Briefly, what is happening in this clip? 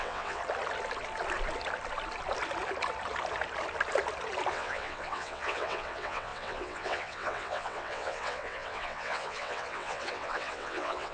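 Running water of a stream, a steady babbling rush.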